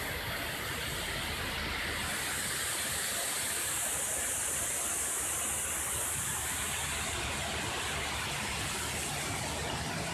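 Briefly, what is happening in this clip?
Meibang belt filter press running as it dewaters sludge: a steady low machine hum under the splashing of filtrate water pouring and dripping off the filter belts.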